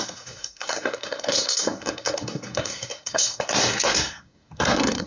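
Clear plastic blister packaging handled by hand as an action figure is pulled out of it: an irregular run of crinkles, crackles and sharp plastic clicks.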